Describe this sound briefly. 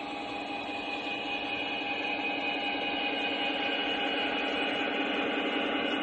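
O gauge model diesel locomotive and its freight train running on three-rail track, a steady rolling rumble with humming tones.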